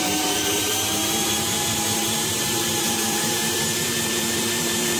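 Bosch GSB 120-LI 12 V cordless drill/driver running under load, driving a long screw into wood without a pilot hole: a steady motor and gearbox whine whose pitch sags slightly at the start, with a lower hum joining about a second in.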